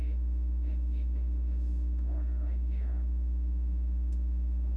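Loud, steady electrical mains hum, with faint voice sounds under it near the start and about two and a half seconds in.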